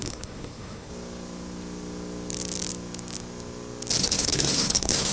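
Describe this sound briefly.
Steady electrical hum with scattered faint crackles from VHS tape playback through a stretch of tracking distortion.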